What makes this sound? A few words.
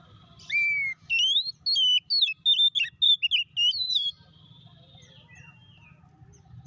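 magpie-robin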